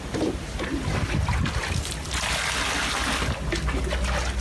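Water poured from a bowl into a steel basin, a loud rushing splash starting about two seconds in and settling into a lighter pour. Before it, light splashes and drips of water in the basin.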